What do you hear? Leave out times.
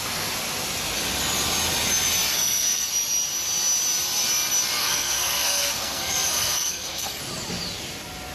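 LS1018L 260 mm sliding compound miter saw running and cutting through PVC pipe, the motor giving a high whine over the rasp of the blade.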